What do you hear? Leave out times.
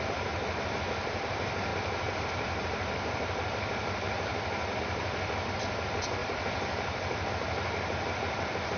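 Twin Cummins KTA-50L diesel engines of a GE CM22-7i (GEA class) locomotive idling steadily at a standstill, with a deep, even hum.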